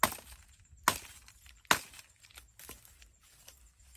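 A machete chopping a branch on the ground: three sharp strikes about a second apart, then a few lighter knocks.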